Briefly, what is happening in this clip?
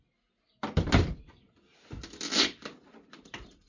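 Hard plastic parts of a cat exercise wheel being worked apart by hand, with nylon wedge fasteners pulled free.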